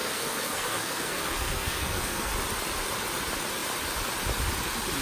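Hot-spring waterfall: water running down a broad rock face in many small cascades, a steady rushing splash, with a low rumble joining in about one and a half seconds in.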